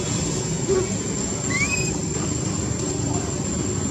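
Steady outdoor background noise under a thin, steady high whine, with one short rising chirp from an animal about two seconds in.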